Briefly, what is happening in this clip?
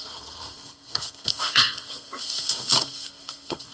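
Cardstock being handled on a craft mat: scattered light paper rustles, slides and taps as a panel is pressed and straightened.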